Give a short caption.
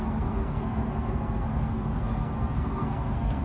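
Cabin noise of a MAN A23 articulated city bus under way, heard from inside the rear passenger section: a steady engine and road rumble with a constant drone, and a few brief sharp rattles from the body.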